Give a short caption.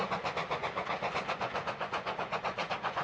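GWR Large Prairie 2-6-2 tank locomotive 4144 working hard under steam.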